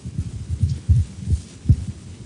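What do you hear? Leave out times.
Handheld microphone being handled as it is passed from one person to another: a series of soft, irregular low thumps.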